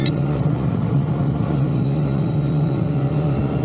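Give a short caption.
Kawasaki S2A's 350 cc air-cooled two-stroke triple running at low road speed, its revs rising and falling several times with throttle and gear changes.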